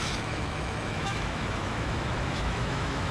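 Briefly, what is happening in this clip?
City street traffic: a steady mix of car and bus engines running and passing, their pitch rising and falling now and then, with a few brief high squeaks and short knocks.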